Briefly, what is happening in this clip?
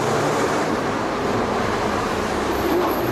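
Sports car engine running at low revs while cruising in slow traffic, heard from inside the cabin over tyre and road noise.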